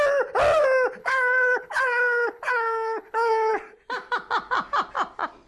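A man imitating a dog yelping in pain from a blow with a stick: a run of about six loud held cries, each dropping in pitch at its end, then a quick run of short cries at about six a second.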